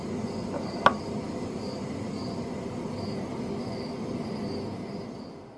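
Crickets chirping steadily, about two chirps a second, over a steady low background noise. About a second in, a candle holder knocks once sharply on the table. The sound fades out near the end.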